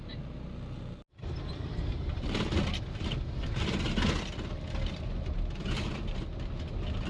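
A vehicle engine running steadily with a low hum. After a sudden cut less than one and a half seconds in, the noise becomes louder and rougher.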